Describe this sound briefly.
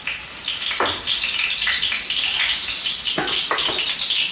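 Perkedel (Indonesian potato fritters) sizzling and crackling in hot oil in a frying pan.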